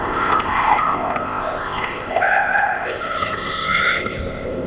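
Kendo fighters' kiai: loud, drawn-out shouts that rise and fall in pitch, overlapping voices during the first four seconds or so, then a sharp crack near the end.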